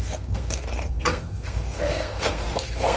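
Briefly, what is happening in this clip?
Hands handling small exhaust bolts at the flange of a catback exhaust, giving scattered light clicks and scrapes.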